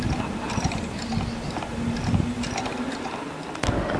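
Light, irregular clicking from a homemade ring-magnet wheel motor as it turns, over a steady low hum. A single sharp click comes near the end.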